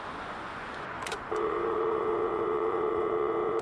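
Telephone dial tone: a click, then a steady two-note tone lasting about two seconds, cut off by another click.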